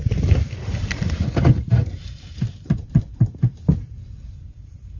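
A second of rustling from handling, then fingers tapping in a car's footwell under the dashboard: a run of about eight dull taps that stops about four seconds in.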